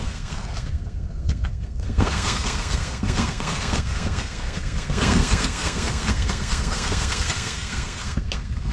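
A cloth sack with plastic inside rustling as it is rummaged through and vegetables are pulled out. The rustling grows loudest in the middle and later part, over a low steady rumble.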